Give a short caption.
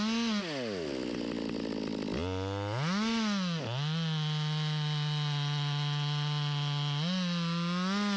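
Stihl two-stroke chainsaw running at full throttle, cutting through a sycamore stem.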